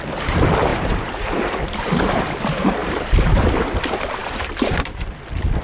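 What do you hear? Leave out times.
Kayak paddle strokes splashing in a slow river while the plastic kayak is forced through the branches of a fallen tree, with scraping and sharp knocks against the hull.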